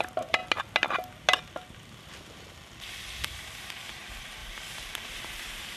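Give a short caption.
Metal tongs clinking and tapping against a cast-iron Dutch oven as chopped vegetables are dropped in.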